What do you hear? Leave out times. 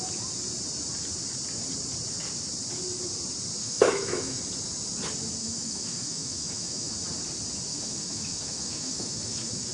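A steady, high-pitched insect chorus drones without a break.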